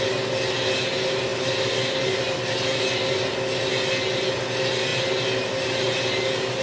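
Small gas-fired drum coffee roaster running mid-roast: a steady hum of its drum motor and exhaust fan, with two held tones over an even hiss.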